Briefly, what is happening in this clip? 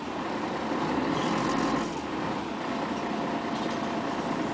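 Cabin noise inside a 1996 Scania CN113ALB articulated city bus under way: the diesel engine runs steadily under tyre hiss on the wet road.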